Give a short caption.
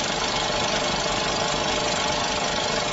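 Film projector running with a steady mechanical clatter.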